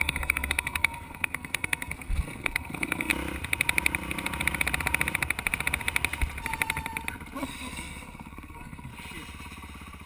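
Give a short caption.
Honda dirt bike's engine running on a steep single-track trail, rising and falling with the throttle.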